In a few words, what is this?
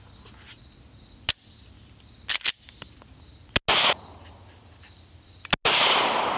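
pistol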